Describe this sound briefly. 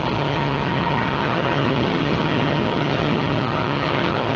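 Boeing 777-200ER's twin jet engines spooling up for take-off.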